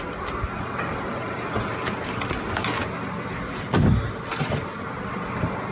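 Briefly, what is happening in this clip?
Household items being handled in a cluttered closet.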